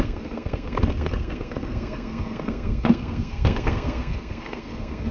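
Mountain bike riding over a dirt trail: a steady rumble of tyres and wind on the microphone, with the bike clicking and rattling several times over bumps.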